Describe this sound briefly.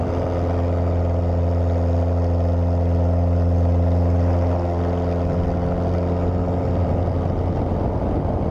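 Pitts S-1S aerobatic biplane's engine and propeller running, heard close up from a wing-mounted camera, with a steady low drone.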